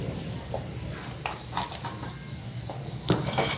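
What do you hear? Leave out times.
Scattered light knocks and clinks of kitchenware being handled, a stainless steel bowl, a rolling board and a rolling pin, as a ball of dough is portioned and set down for rolling. A faint low hum runs underneath.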